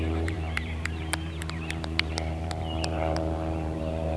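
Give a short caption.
A steady low mechanical hum, like a motor running.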